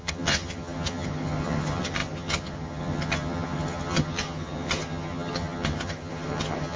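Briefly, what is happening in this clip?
Wood campfire crackling.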